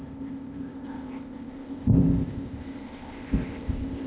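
Distant aerial firework shells bursting: one sharp boom about halfway through with a rumbling tail, a fainter thump a second and a half later, and another boom just at the end. A steady high-pitched tone runs underneath.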